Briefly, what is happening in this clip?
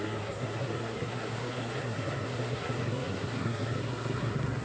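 Hino tanker truck's diesel engine pulling steadily up a steep climb as the truck approaches and passes.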